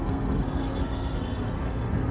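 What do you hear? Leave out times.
Steady city traffic noise: a continuous low rumble of passing road vehicles, with a faint steady engine hum underneath.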